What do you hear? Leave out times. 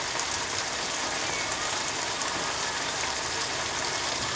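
Pork pieces in a kroeung sauce simmering and sizzling in a frying pan: a steady crackling hiss with faint scattered pops.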